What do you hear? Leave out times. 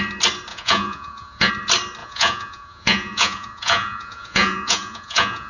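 Shop press being worked to push a bearing into a supercharger snout: sharp metallic clicks with a short ring, coming in regular groups of three, about six groups.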